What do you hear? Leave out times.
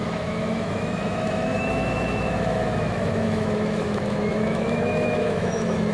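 Volvo FH16 500 log truck's 16-litre straight-six diesel running under load as the loaded truck comes down a mountain forest track, its engine note wavering up and down.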